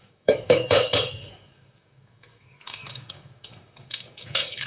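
Eggs being cracked on a stainless steel mixing bowl: a quick run of sharp taps and clicks of shell on metal about half a second in, then softer clicks and one sharp knock near the end.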